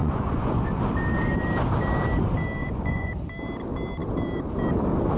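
Paragliding variometer beeping, about two to three short beeps a second edging slightly up in pitch, the climb tone that signals the glider rising in lift. Wind rumbles on the microphone throughout and grows louder near the end.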